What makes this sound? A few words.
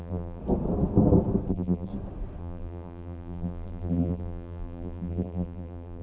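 thunderstorm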